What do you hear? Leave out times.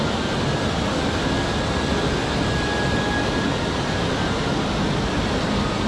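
Small waterfall on a mountain stream rushing steadily into its pool, close by and loud.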